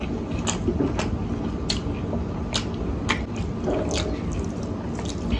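Close-miked wet chewing of chicken curry and rice, with scattered sharp mouth clicks and smacks and soft squishy sounds of eating by hand.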